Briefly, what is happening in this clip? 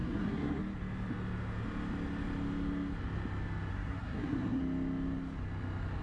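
Triumph Tiger 900's three-cylinder engine breathing through a Scorpion aftermarket exhaust, heard from the rider's seat while riding. The engine note rises and falls again and again as the throttle is opened and rolled off.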